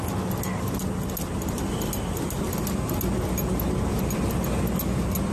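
Steady low rumble of road traffic passing close by, with faint light clicks over it.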